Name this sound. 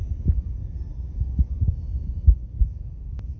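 rumble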